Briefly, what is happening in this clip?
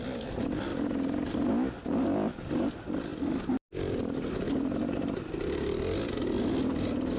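Two-stroke enduro dirt bike engine running under load, its pitch rising and falling with the throttle as it is ridden.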